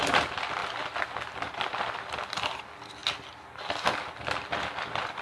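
A Doritos chip bag crinkling as a hand reaches in and handles it, mixed with the crunch of tortilla chips being chewed: irregular sharp crackles throughout.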